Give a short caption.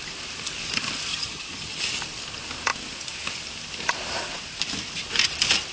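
Scattered light clicks and rustles of a landing net and fishing tackle being handled in an inflatable boat.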